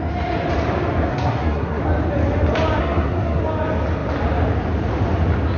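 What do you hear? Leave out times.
Ice hockey play in an indoor rink: repeated sharp knocks and thuds of puck, sticks and players against the boards and ice, over indistinct shouting and talk from players and spectators.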